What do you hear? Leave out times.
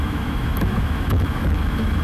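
Computer keyboard keys clicking irregularly as text is typed, over a loud steady low rumble.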